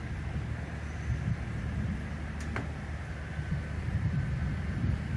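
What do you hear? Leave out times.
Steady low rumble of background machinery or traffic, with a few light clicks.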